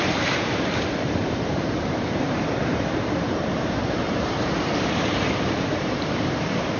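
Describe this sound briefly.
Sea surf breaking and washing up a sandy shore close by, a continuous rush of water and foam.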